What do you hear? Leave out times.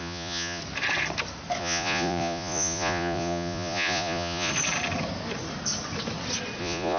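Potatoes being peeled and cut against a boti's curved iron blade, giving a few irregular sharp clicks.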